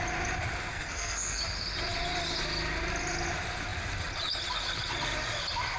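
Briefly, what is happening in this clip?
Go-kart engine heard from the driver's seat, its pitch rising along the straights and falling away into the corners, with the tyres squealing through the turns.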